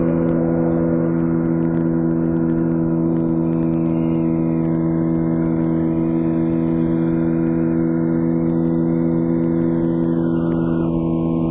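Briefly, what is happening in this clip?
2004 Honda CBR1000RR Fireblade's inline-four engine through a Jardine titanium exhaust, running at a steady cruising speed.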